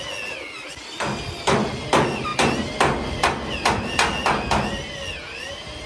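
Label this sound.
sander, hammer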